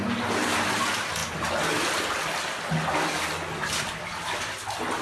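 Water splashing and trickling.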